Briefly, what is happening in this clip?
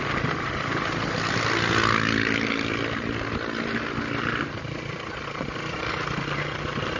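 Road noise heard from inside a moving vehicle: the engine runs and the tyres and wind hiss steadily.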